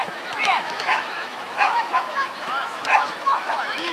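Young boys shouting and calling to one another during play, several high voices overlapping in short yells.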